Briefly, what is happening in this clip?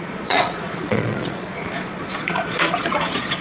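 Metal ladle stirring a thin liquid masala in a metal pressure-cooker pot, with scattered clinks and scrapes against the pot.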